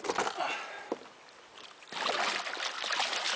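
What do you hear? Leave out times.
A big hooked catfish thrashing at the water's surface, throwing up splashes in repeated bursts with quieter gaps between.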